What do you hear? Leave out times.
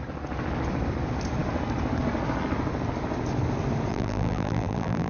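Steady low engine rumble of urban street traffic, with a few faint ticks.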